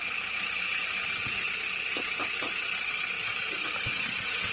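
Ford Ranger's WL-T 2.5 litre turbodiesel idling steadily, heard from underneath the truck, with a few light knocks near the middle.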